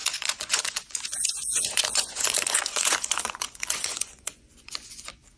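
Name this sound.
plastic crinkling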